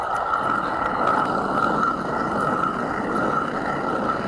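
Hand-turned stone quern (chakki) grinding pearl millet: the upper millstone is turned steadily on the lower, making a continuous coarse grinding of stone on stone and crushing grain. This is the first, coarse pass, breaking the millet into small pieces before a second, finer grind.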